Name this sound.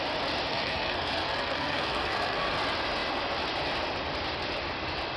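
freight train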